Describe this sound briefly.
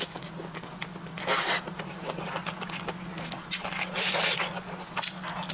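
Close-miked eating sounds: noodles in spicy broth slurped in several short hissing draws, between many wet chewing clicks and smacks.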